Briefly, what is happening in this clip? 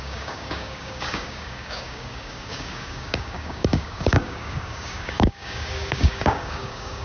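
Phone being handled and set down on a dumbbell rack: after a steady stretch of gym room noise, a cluster of about six sharp knocks and clunks of the phone against the rack.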